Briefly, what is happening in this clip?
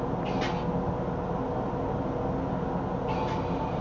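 Steady hum and rumble of a Metro-North M7 electric railcar heard inside its restroom.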